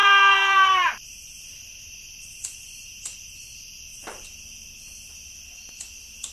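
A man screaming in a high falsetto, one long shriek held on a steady pitch that cuts off about half a second in. After it comes a quieter steady high background hum with a few faint clicks.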